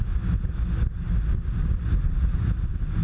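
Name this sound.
jet ski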